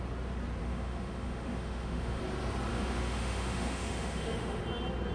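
Road traffic noise with a steady low rumble; a vehicle swells past in the middle and fades.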